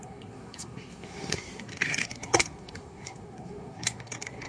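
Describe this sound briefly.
Light clicks and clatter of toys being handled by hand: a toy level-crossing barrier and die-cast toy cars on a wooden train track.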